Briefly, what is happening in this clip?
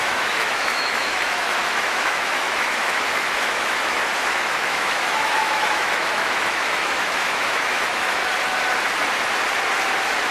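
Audience applauding steadily, with a few short calls rising above the clapping.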